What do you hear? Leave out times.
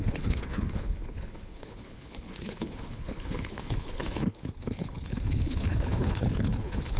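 Mountain bike riding rough singletrack: wind rumbling on the microphone, with tyre noise and a running clatter of short clicks and knocks from the bike rattling over rocks and bumps.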